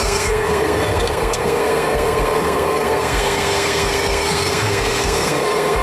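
Drill press running with a steady hum, its twist bit cutting a hole through a steel plate.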